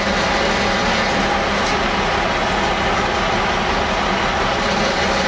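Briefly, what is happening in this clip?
Tilt-bed lumber truck's engine idling steadily.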